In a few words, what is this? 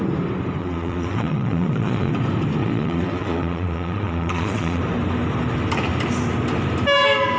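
locomotive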